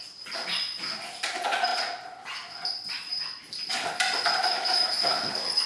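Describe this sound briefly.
Three-month-old pug puppy whining and yipping in play, in short repeated high calls. Scattered clicks and knocks run through them.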